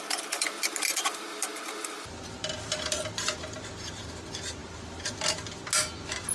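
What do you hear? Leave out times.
Power tools working sheet steel.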